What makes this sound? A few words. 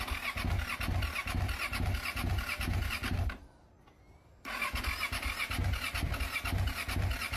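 motorcycle engine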